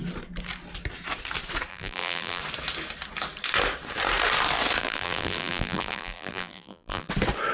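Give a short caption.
Cardboard shipping box being cut and torn open, with brown kraft paper packing inside crinkling as it is pulled out.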